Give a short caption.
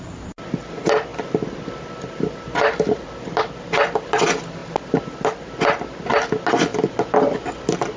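Kitchen work knocking on a hard surface.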